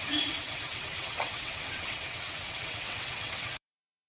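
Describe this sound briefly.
Water showering down from an overhead spray onto an elephant's hide and the wet ground, a steady hiss.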